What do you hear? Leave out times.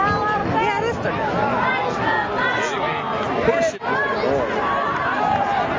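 Many voices of a football sideline crowd shouting and calling over one another.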